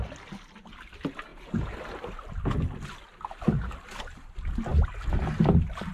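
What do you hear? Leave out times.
Water lapping and slapping irregularly against the hull of a drifting outrigger fishing boat, with wind gusting on the microphone.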